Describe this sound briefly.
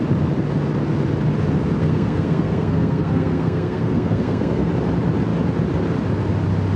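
Stock Triumph Speed Twin's parallel-twin engine running at a steady cruise, with wind rushing over the microphone.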